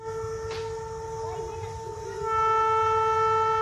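Single-coach railbus sounding one long, steady horn note that grows louder and brighter about two and a half seconds in, over the low rumble of its running.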